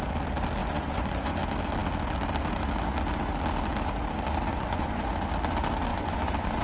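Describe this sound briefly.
Rocket Lab Archimedes methane–liquid-oxygen rocket engine in a hot-fire test.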